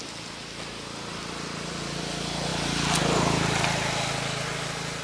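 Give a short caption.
A motor vehicle driving past.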